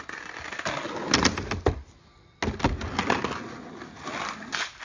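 Skateboard wheels rolling on a concrete driveway, a growing rumble broken by several sharp clacks of the board. It drops out briefly about halfway, starts again abruptly with more clacks, then fades.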